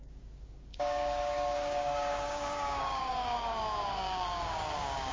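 Football highlight audio that cuts in suddenly about a second in: a steady crowd-like hiss with several held tones sliding slowly downward together.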